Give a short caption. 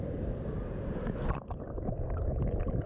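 Ocean surf breaking and washing around a camera held at water level.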